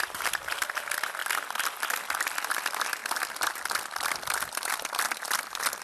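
Audience applauding: many people clapping at a steady, dense pace.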